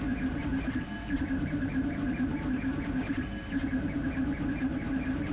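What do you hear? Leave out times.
Creality K1C 3D printer printing at high speed.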